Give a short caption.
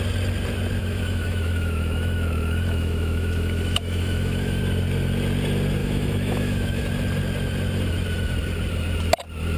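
Triumph Tiger 800 XC's three-cylinder engine running steadily as the motorcycle rides a dirt track, its pitch easing gently up and down with the throttle.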